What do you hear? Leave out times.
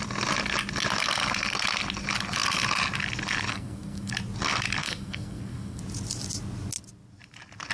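Small plastic toy car pushed by hand across rough concrete.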